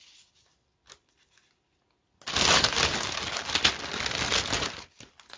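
Crinkly rustling of ribbons and packaging being rummaged through in a craft basket. It starts suddenly about two seconds in and lasts a little over two seconds.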